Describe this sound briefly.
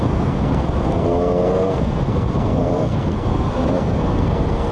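Dirt bike engine revving hard under way, its pitch climbing and dropping back again and again as the rider works the throttle and gears, over a steady rush of wind and trail noise.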